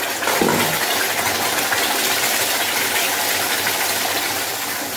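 Wet ground masala paste sizzling steadily as it fries in hot oil in a kadhai, with a single knock about half a second in.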